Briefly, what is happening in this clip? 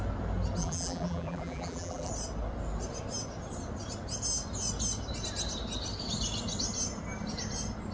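Small birds singing and calling.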